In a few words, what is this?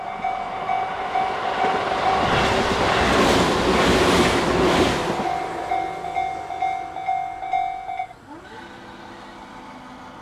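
crossing bell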